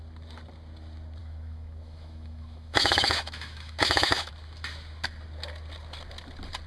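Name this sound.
airsoft gun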